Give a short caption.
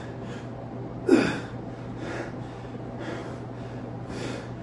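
A man breathing out hard with a short grunt on each rep of a seated dumbbell shoulder press.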